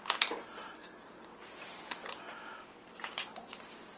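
Small plastic toy pieces and packaging being handled on a table: a handful of light clicks and rustles spread through, as the parts of a miniature Kerplunk game are unpacked.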